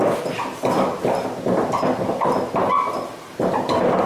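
Dry-erase marker writing on a whiteboard: a quick run of short scratching strokes, with a brief squeak about three seconds in.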